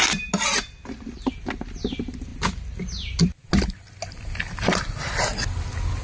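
Cleaver knocking on a wooden cutting board while chicken breast is cut: scattered light taps, with one sharp knock about halfway through and another about a second later. Two short falling chirps sound faintly about two and three seconds in.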